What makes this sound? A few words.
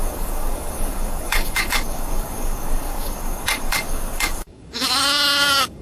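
woodpecker, goat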